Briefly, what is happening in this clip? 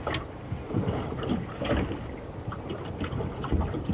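Small waves slapping and lapping against the hull of a small moored fishing boat, in irregular knocks and splashes.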